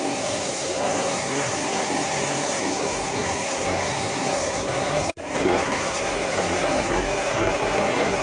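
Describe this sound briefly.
Compressed-air paint spray guns hissing steadily over the hum of a running air compressor motor.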